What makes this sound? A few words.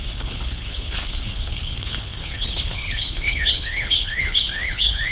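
bird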